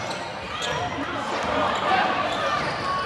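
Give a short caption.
Basketball arena game sound: many crowd voices talking and calling out, with a basketball bouncing on the hardwood court, echoing around the hall.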